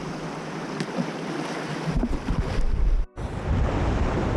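Waves washing and splashing against the rocks of a jetty, a steady rushing wash. From about halfway through, wind buffets the microphone with a low rumble, and the sound cuts out for an instant a little later.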